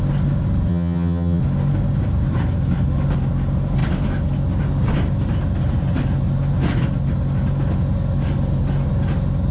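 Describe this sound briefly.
Riding lawn mower engine running steadily while it tows a loaded trailer, with scattered clicks and rattles from the trailer.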